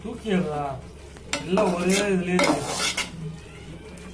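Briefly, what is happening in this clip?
Slotted spatula stirring and scraping chicken pieces in thick masala against the side of a metal pot, in irregular strokes, over a light sizzle of the masala frying in oil.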